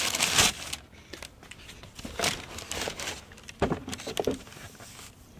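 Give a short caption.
Tissue paper wrapped around new sneakers crinkling and rustling in irregular bursts as it is handled in the shoebox.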